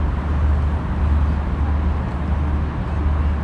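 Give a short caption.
Steady city road traffic noise passing along the street.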